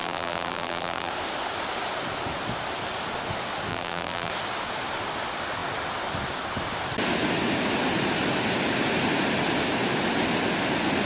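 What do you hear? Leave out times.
Steady rush of a large meltwater-river waterfall, a continuous noise of falling water.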